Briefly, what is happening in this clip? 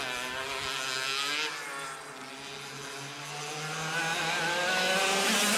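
IAME 125 two-stroke kart engine racing around the circuit, its pitch climbing as it accelerates and falling away as it lifts off for corners.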